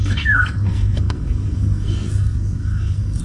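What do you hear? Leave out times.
Birds chirping now and then, a few short calls spread through the stretch, over a steady low rumble and scattered light clicks.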